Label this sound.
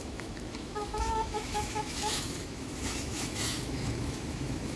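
chicken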